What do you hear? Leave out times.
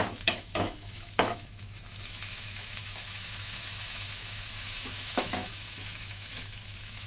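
Metal spoon scraping and tapping against a non-stick frying pan, stirring chopped onions in hot oil, in quick strokes.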